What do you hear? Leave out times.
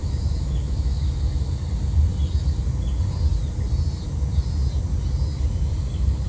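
Cicadas chirring in repeated pulsing phrases, over a steady low rumble.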